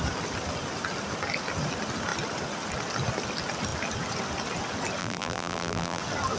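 Muddy floodwater from a burst embankment running over stones and rubble: a steady, low rushing and trickling, with a few small ticks.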